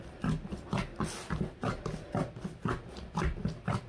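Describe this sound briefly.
Bread dough being kneaded by hand in an aluminium basin.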